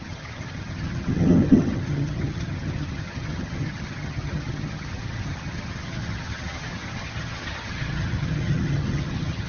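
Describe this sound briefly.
Steady rain with thunder rumbling through it: a few faint rumbles.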